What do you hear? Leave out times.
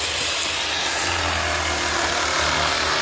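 A motor-driven tool running steadily without a break.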